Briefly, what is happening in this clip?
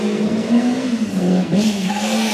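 Rally car engine running hard, its revs wavering up and down as it comes closer and grows louder.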